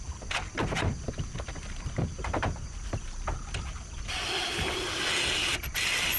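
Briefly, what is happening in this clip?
Timber boards knocking and thudding against a plank floor as wall boards are handled and fitted, in irregular sharp knocks.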